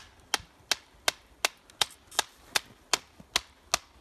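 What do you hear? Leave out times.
Batoning with a JaktKit KNV2 knife: a wooden baton striking the knife's spine to drive it through wood. A few light knocks.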